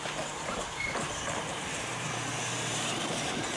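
Radio-controlled monster trucks racing across a dirt track, their motors running and tyres working the dirt.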